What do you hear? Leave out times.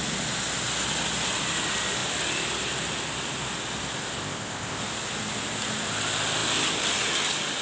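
Steady rush of a flood-swollen river mixed with traffic on a rain-wet road: engines and tyre hiss of passing motorbikes and a truck.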